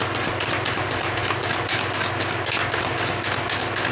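A deck of tarot cards being shuffled by hand: a rapid, irregular run of light card clicks and flicks.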